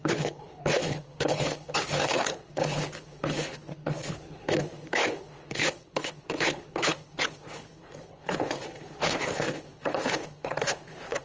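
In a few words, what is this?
frost scraping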